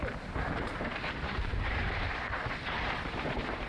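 Mountain bike descending a rough dirt singletrack: wind buffeting the microphone over the continuous rumble and rattle of tyres and bike on the trail, with frequent small knocks from bumps.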